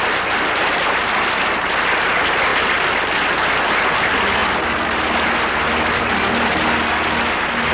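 Studio audience applauding steadily, with the orchestra starting to play softly underneath in the second half.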